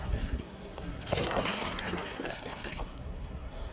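Water splashing and sloshing as a striped bass is released by hand at the surface, with a louder burst of splashing about one and a half seconds in, over a steady rush of moving water.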